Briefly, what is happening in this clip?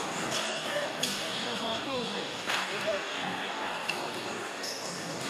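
Indoor basketball game: overlapping shouts and chatter from spectators and players.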